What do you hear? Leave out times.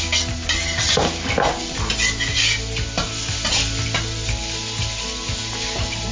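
Metal spatula scraping and clicking against a round-bottom wok as onions and peas are stirred, over a steady sizzle of vegetables frying in oil.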